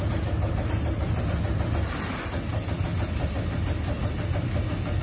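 TRUMPF TruPunch 5000 CNC punching machine at work, punching a sheet: a steady low hum with a rapid, continuous rattle of punch strokes.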